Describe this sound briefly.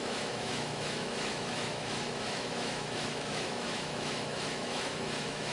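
Freshly roasted coffee beans being stirred in a roaster's perforated cooling tray: a steady rush of the cooling fan and motor hum with the dry rattle of beans swept round by the rotating arms, pulsing evenly and quickly.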